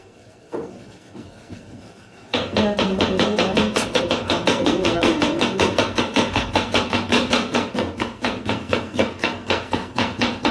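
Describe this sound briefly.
Kitchen knife chopping an onion on a wooden cutting board: two long runs of rapid, even strokes with a short pause between them.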